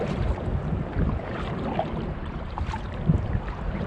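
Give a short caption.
Water lapping and splashing against a moving sea kayak's hull, with wind rumbling on the microphone.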